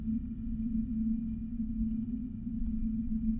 from/behind window, Mladinska, Maribor, Slovenia - glass bowl, wind, snow flakes
inside of a glass bowl, wind, snow flakes
14 March 2013, 13:26